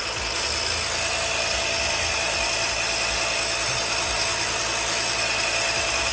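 A motor running steadily with a constant hum and a fluttering low rumble: the air supply of a homemade smoke machine pushing smoke into the engine during a vacuum-leak smoke test.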